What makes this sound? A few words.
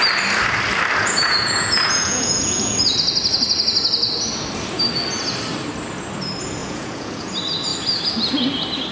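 applause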